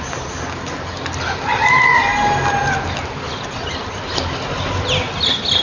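A rooster crowing once, a drawn-out call about one and a half seconds in that lasts a little over a second. A few short high chirps follow near the end.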